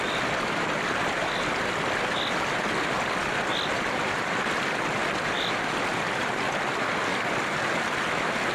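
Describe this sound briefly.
River water running steadily over stones, with small birds calling over it in short high chirps.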